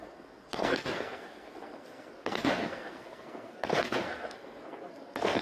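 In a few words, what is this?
firework cake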